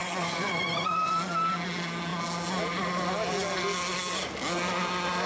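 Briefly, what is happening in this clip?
Model motorboat engine running out on the water, a steady drone whose pitch rises and falls as the boat speeds about.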